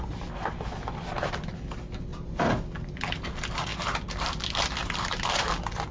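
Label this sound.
plastic wrapper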